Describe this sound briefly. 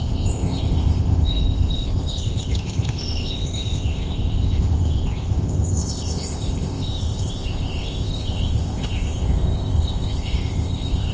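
Birds chirping and twittering over a steady low background hum.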